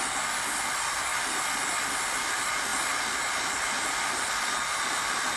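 Electric heat gun running steadily, its fan blowing an even rush of hot air onto a plastic lid to soften it.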